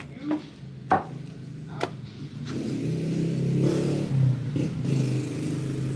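A wooden pestle (pambayo) thuds into a wooden mortar (lusong) of soft nilupak mash, four dull thumps in the first two seconds. A louder steady rumble then takes over for the middle few seconds, its source unseen.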